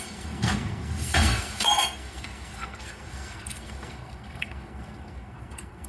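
A few clinks and knocks of a stainless-steel container and utensils against kitchenware as pesto is scooped out of a food processor, the loudest about a second and a half and one and a half seconds in, one with a brief metallic ring; then only faint small taps.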